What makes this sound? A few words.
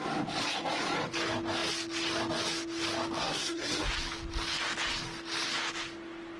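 wood rubbing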